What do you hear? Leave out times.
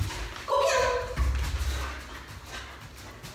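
Scattered soft thuds and shuffles from a person and a large dog moving on foam floor mats, with a few short, sharper knocks and scrapes.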